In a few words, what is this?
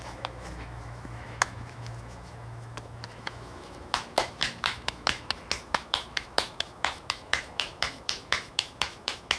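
tortilla patting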